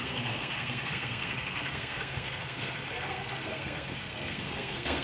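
HO scale model passenger train running past on layout track: a steady low hum with a fast, uneven clicking and rattling of the wheels over the track, and one sharper click near the end.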